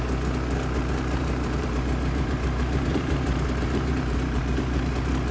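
Snowmobile engine idling steadily, a low even hum with no revving.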